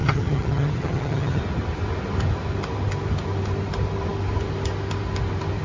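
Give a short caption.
Steady mechanical hum with a constant tone, over faint quick ticks of a knife slicing peeled melon held in a gloved hand, the pieces dropping into a steel bowl.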